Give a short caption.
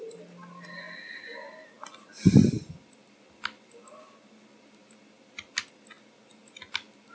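Computer mouse button clicks and keyboard key presses, single and irregular.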